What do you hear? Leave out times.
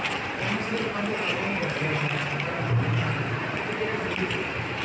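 Paper pages of a handwritten file being turned one after another, with repeated rustles and flaps of paper, under a steady background voice.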